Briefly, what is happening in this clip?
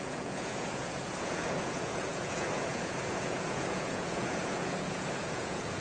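Heavy rain pouring down onto wet pavement, driven by high wind, in a steady, unbroken rush of noise.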